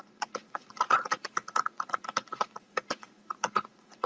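Computer keyboard typing: a faint, irregular run of key clicks, several a second.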